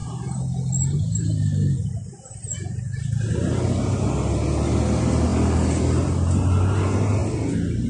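Road traffic: car engines running, with a louder rush of a passing car from about three seconds in.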